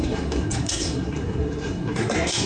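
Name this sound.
cockatoo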